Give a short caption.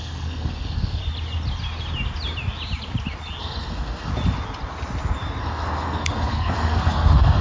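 Small birds chirping over and over, with a steady low hum beneath.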